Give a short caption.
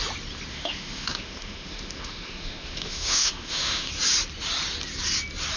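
Water splashing and sloshing in a run of short, irregular bursts as a hooked common carp thrashes at the surface.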